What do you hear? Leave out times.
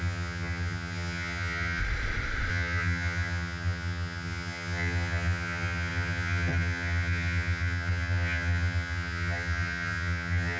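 Gusty wind buffeting the camera's microphone in a steady rumble.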